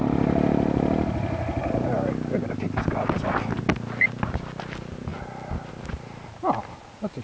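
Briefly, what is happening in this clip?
A Kawasaki KLX140G dirt bike's small four-stroke single-cylinder engine revs up and down on a rocky trail.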